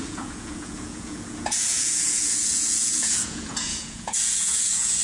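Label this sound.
spray gun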